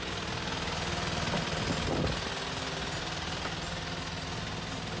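Toyota Dyna truck engine idling steadily, with a single loud thump a little over one and a half seconds in.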